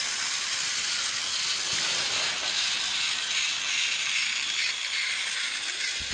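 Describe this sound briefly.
Battery-powered toy train running on plastic track: a steady, hissing whir.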